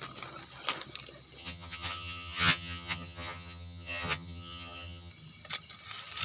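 Crickets chirring steadily at night, with a handful of short footsteps and rustles in the leaf litter and soil; the loudest comes about two and a half seconds in.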